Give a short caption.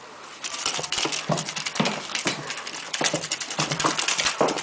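Rapid clicking, tapping and scraping as a kitten bats a feather-and-fur toy around a tiled floor, her paws and the toy clattering on the tiles.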